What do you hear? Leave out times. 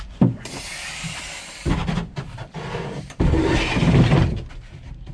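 Irregular wooden knocks and thumps from a plywood dresser and its panels being handled and set in place.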